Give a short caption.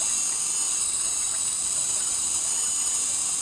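Steady, high-pitched chorus of insects in tropical forest, several unchanging shrill tones layered together.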